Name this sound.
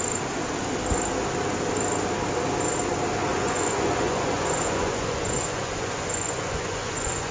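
cricket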